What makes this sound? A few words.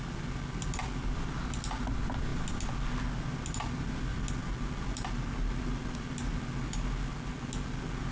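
computer mouse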